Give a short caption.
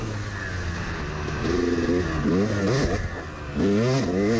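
Yamaha YZ dirt bike engine under hard riding, revving up and dropping back about a dozen times as the rider accelerates and shifts.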